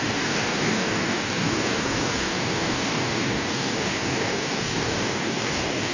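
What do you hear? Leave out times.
Mountain stream rushing over boulders in small cascades: a steady, even roar of white water.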